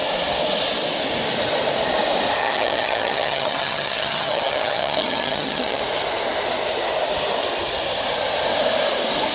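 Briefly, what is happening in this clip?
Freight train of open goods wagons rolling past at close range behind an electric locomotive.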